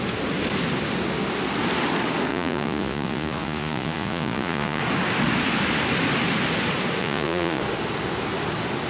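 Ocean surf washing onto the beach at high tide: a steady hiss of breaking waves that swells a little through the middle.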